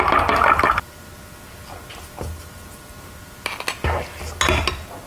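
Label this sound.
spoon stirring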